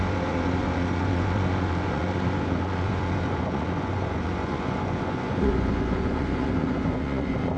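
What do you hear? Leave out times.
Yamaha Serow 250's single-cylinder engine running steadily, its low note changing a few times.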